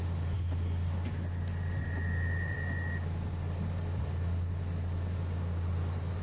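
Range Rover Sport running at low speed under All-Terrain Progress Control on deep sand, heard from inside the cabin as a steady low drone. A steady high tone sounds for about a second and a half near the middle.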